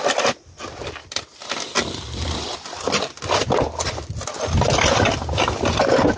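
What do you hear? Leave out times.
Irregular rustling, crinkling and scraping with scattered knocks: a person in a disposable protective coverall moving about on dirt and plastic sheeting in a low crawlspace.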